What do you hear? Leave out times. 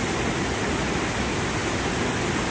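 Loud, steady rush of whitewater: the Banias stream, swollen by winter rains, pouring over boulders and small cascades.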